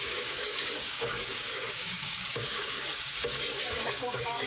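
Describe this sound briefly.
Metal spatula stirring and scraping minced garlic around a steel wok, with the hot oil sizzling steadily.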